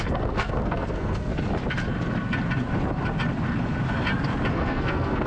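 Wooden roller coaster train rolling along its track, a steady low rumble with scattered sharp clicks and clacks from the wheels. Wind rushes over the microphone throughout.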